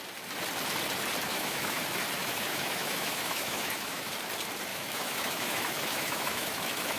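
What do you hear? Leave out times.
Hailstorm: a dense, steady clatter of hailstones pelting the deck and foliage.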